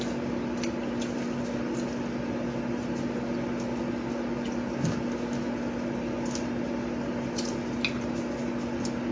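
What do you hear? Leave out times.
Electric fan running with a steady hum, under frequent small clicks and mouth sounds of eating fried seafood with the fingers.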